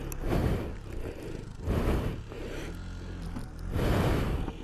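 Motorcycle engine revving in surges about every two seconds as it climbs a loose, stony hillside.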